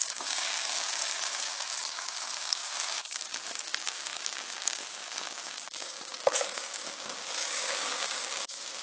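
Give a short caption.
Eggplant patties sizzling in hot oil in a skillet: a steady frying hiss with scattered crackling pops.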